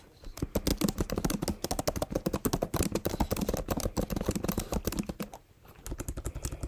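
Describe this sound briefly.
Typing on a computer keyboard: rapid key clicks in several long bursts, with short pauses between them.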